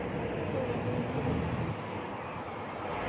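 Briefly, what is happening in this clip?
Street traffic: a motor vehicle approaching and passing close by.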